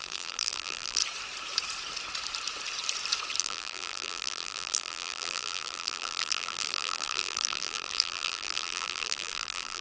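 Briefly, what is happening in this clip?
River current running and trickling around a drifting inflatable boat, with scattered sharp clicks and taps.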